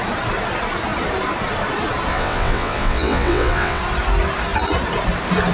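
Computer mouse clicking, once about three seconds in and again about five seconds in, over near silence with a faint hiss.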